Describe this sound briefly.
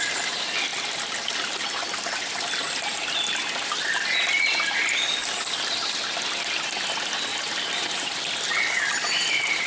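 Water trickling steadily.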